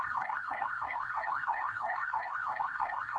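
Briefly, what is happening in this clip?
Australian police car siren in yelp mode: a loud, unbroken wail that sweeps rapidly up and down in pitch, over and over.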